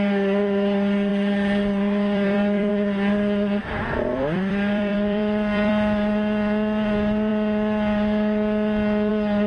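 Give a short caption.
Motocross bike engine heard from on board, running hard at high revs.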